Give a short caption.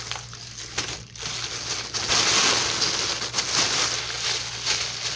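Plastic carrier bags and sheets of newspaper crinkling and rustling as vegetables are unpacked and wrapped. The handling runs almost without a break.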